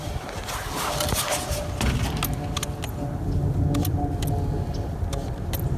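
A trigger spray bottle of Big Blu bubble leak-detector being squeezed, a series of short, sharp clicks and squirts, over a low steady rumble. It is spraying bubble solution onto a brazed joint on a heat pump line pressurised with nitrogen, as a leak check.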